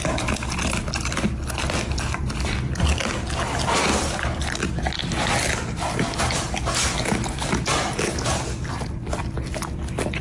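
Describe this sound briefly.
Golden retriever chewing a crumbly dry snack, with many rapid crunches and mouth clicks.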